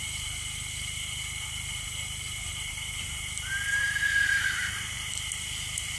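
A horse whinnying once, a single pitched call about a second long a little past halfway through.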